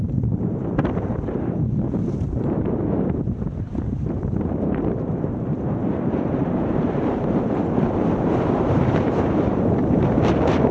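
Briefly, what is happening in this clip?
Wind buffeting the camera microphone during a downhill ski run, mixed with the hiss and scrape of skis on snow.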